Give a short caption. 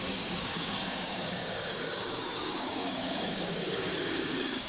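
Lollipop game vending machine's motor running.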